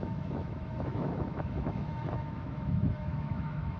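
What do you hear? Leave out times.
BNSF loaded coal train rumbling as it moves away, with a thin steady high tone over the low rumble and wind buffeting the microphone.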